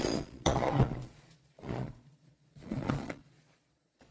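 Impact wrench hammering in five short bursts, loosening the nuts to take the cylinder off a Malaguti moped engine.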